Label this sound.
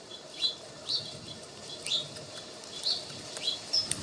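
songbird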